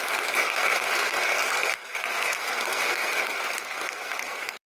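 Audience applauding, a dense patter of claps that cuts off abruptly near the end.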